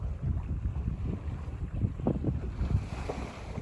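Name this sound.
sailboat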